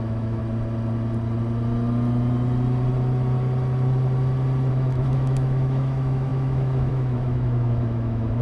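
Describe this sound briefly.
2021 Suzuki Hayabusa's 1340 cc inline-four engine running steadily, its pitch drifting slowly up and down.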